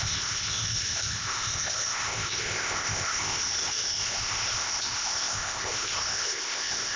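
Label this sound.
water spray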